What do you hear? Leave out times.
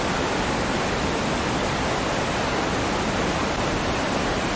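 Steady, even rush of water, with no breaks or changes.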